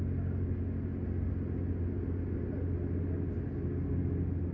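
Diesel railcar engine idling steadily at the platform: a low, even hum that fades slightly near the end.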